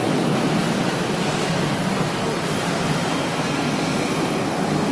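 McDonnell Douglas DC-10-30 climbing out after takeoff: steady jet noise from its three General Electric CF6-50 turbofans at climb power, easing slightly as the airliner moves away.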